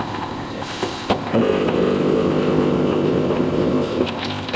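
Cream and basil pesto sauce heating in a griddle pan on a camp gas stove: a sharp click about a second in, then a steady rushing, crackling noise for about three seconds, with a few short knocks near the end.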